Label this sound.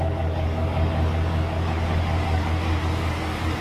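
vehicle engine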